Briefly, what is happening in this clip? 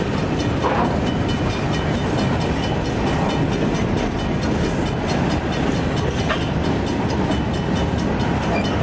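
Freight cars of a passing train rolling by close at hand: a steady loud rumble and rattle of steel wheels on the rails, with some clickety-clack.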